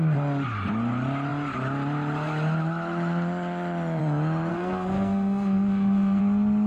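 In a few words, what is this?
rally car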